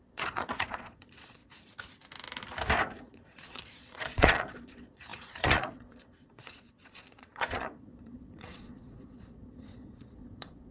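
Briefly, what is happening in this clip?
Pages of a thick bound volume of old paper being turned by hand: a series of paper rustles and swishes, some quick and sharp, a few longer and slower, with short pauses between turns.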